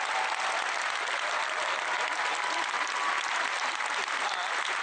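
Large audience applauding steadily, dense clapping with a few voices calling out over it.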